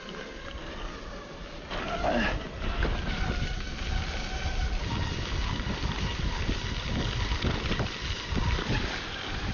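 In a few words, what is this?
wind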